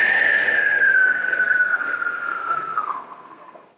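A long, breathy whistle: one note that starts suddenly and glides slowly down in pitch for about three and a half seconds before fading out.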